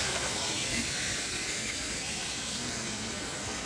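Waterfall rushing: a steady, strong noise of falling water.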